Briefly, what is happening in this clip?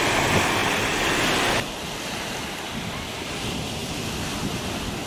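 Small sea waves breaking and washing up on a sandy beach, a steady rush that swells and eases, with wind buffeting the microphone. The sound jumps abruptly in level a few times where separate shots are joined.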